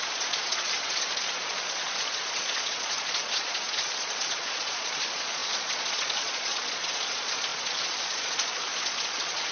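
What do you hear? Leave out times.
Steady rain falling: a dense, even hiss of countless drops, bright and high rather than deep, with no change in strength.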